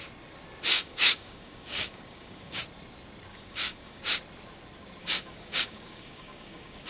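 Sniffing: about ten short, hissy sniffs, spaced unevenly and several in quick pairs, with quiet between them.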